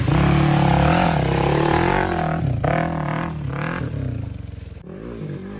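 Off-road motorcycle engine revving up and down with the throttle while the bike splashes through a shallow muddy stream.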